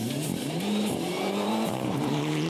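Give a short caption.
Mitsubishi Lancer Evolution rally cars' turbocharged four-cylinder engines at full throttle on a gravel stage, pitch climbing and dropping through gear changes.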